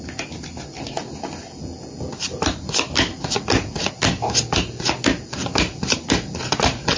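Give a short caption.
A deck of tarot cards being shuffled by hand.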